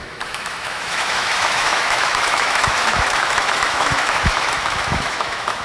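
Audience applauding, building up about a second in and thinning out near the end.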